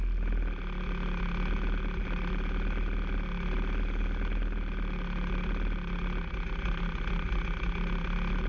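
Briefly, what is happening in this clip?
Briggs & Stratton LO206 single-cylinder four-stroke kart engine idling steadily.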